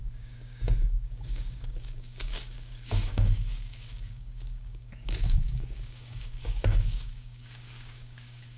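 Cellophane shrink-wrap crinkling and tearing as it is pulled off a trading card box, with a few dull thumps of the box being handled, the loudest about six and a half seconds in.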